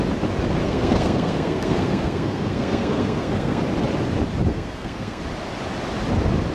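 Gusty typhoon wind buffeting the microphone over the rush of heavy surf breaking along the beach.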